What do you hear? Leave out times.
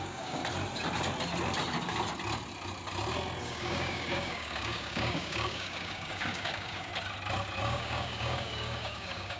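JCB 3DX backhoe loader's diesel engine running and revving up and down in repeated surges as the loader works.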